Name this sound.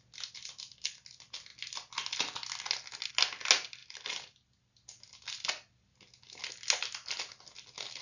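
soap wrapper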